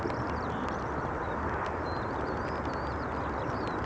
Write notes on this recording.
The Drive Moor Place Woodlands Woodlands Avenue Westfield Grandstand Road, A lark sings, from an unseen perch, somewhere in the rough grass, The squall hits, a chocolate labrador comes to explore, Crows criss-cross the grassland below me